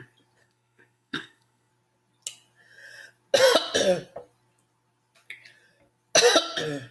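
A woman coughing and clearing her throat in two loud fits, one about three and a half seconds in and one near the end, as food catches in her throat while she eats. A few faint clicks come before the fits.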